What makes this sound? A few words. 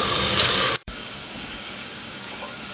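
water tap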